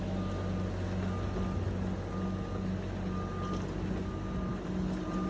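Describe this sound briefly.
Mini excavator engine idling steadily.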